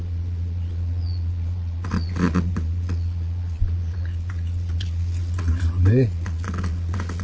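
A German hunting terrier taking small morsels from a hand and chewing them, with faint clicking and small mouth sounds. A short voiced sound, rising in pitch, comes about six seconds in.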